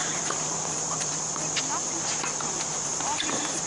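Steady high-pitched buzz of insects in the surrounding trees, with a handful of short sharp knocks of tennis balls being struck and bouncing on the hard court, the loudest right at the start.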